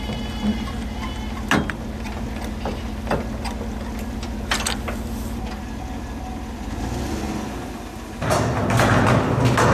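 Pickup truck engine idling steadily, with a few sharp metal clanks from the trailer coupler, jack and safety chains at the ball hitch. About eight and a half seconds in, this gives way to a louder rolling rumble with rattles as a wheeled diesel tank cart is pushed across a concrete floor.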